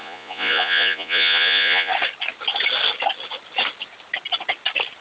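A German Shepherd lapping from a plastic bucket: faint, irregular clicks and small splashes.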